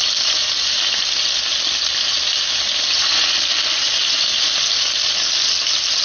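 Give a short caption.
Meatballs sizzling steadily as they brown in fat in a stainless steel pan, with a few light clicks as a utensil turns them over.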